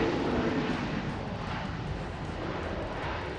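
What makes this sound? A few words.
jet airliner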